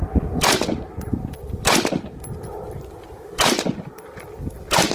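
AR-style rifle firing slow, aimed single shots, one every one to two seconds, each a sharp crack with a short echo.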